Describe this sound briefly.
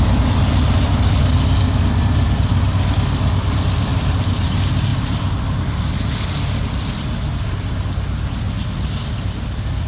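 Loaded coal train passing: a steady low rumble of hopper-car wheels on the rails and a Norfolk Southern diesel locomotive's engine.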